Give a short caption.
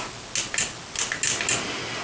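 Small push buttons on a FuriBee 4K action camera clicking as they are pressed to step through its menus, in single clicks and quick runs of several, at irregular intervals.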